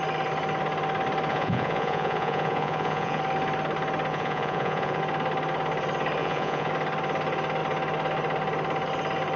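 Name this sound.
film transfer noise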